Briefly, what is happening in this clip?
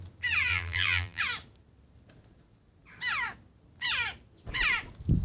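Jackdaw calling repeatedly.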